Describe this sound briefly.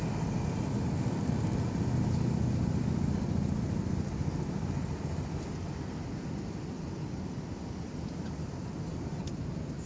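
Cabin noise of a four-engined Airbus A380 on its takeoff roll.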